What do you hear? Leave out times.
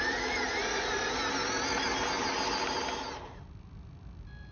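1/16-scale RC Ural-4320 military truck running on its Arduino diesel engine sound simulator through a small speaker, mixed with the whine of its electric drive motor and gearbox. Pitch rises and falls with the throttle.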